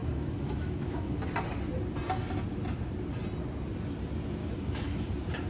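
Steady low rumble of a hibachi grill's exhaust ventilation, with five short metallic clinks as a steel tray and spatula knock against the steel griddle.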